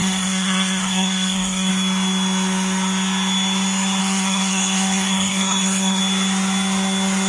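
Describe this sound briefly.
Hand-held electric power sander with a round sanding disc running at a steady speed against the go-kart's metal frame tubing, a constant motor whine.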